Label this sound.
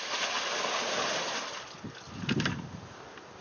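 pouring water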